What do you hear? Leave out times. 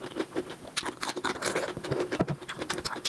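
Mukbang eating sounds played back at triple speed: a fast, dense stream of wet chewing, lip smacking and crunching. Fingers scrape food across a steel plate among them.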